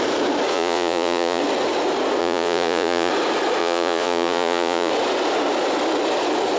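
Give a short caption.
Freight train of tank wagons, hauled by an ET22 electric locomotive, rolling past on the rails.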